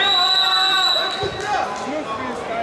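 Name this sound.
whistle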